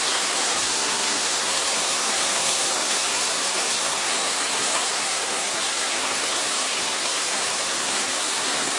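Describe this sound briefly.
Shallow creek water cascading and splashing over granite slabs and boulders, a steady rushing.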